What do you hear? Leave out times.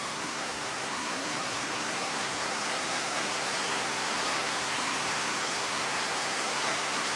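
Steady rushing hiss of water pouring over a stepped fountain cascade into a pool.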